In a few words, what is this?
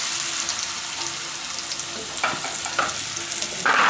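frying food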